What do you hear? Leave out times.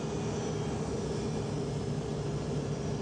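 Jet airliner engines heard from inside the cabin during the landing approach.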